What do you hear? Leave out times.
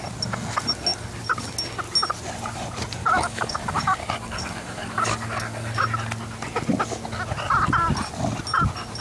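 Two dogs play-fighting.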